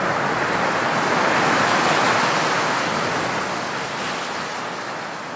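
A single gust of wind: a rushing hiss that swells to a peak about one and a half seconds in and then slowly fades away.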